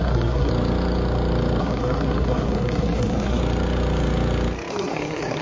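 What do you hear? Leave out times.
Small outboard motor on an outrigger fishing boat running steadily under way.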